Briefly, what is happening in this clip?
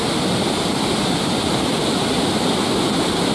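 Sandan Falls, a stepped waterfall, rushing over rock ledges in a steady, loud wash of falling water.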